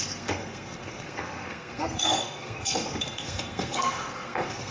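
A metal table knife clinking against the inside of a small glass jam jar as jam is scooped out. Scattered light clinks and scrapes, the loudest about two seconds in.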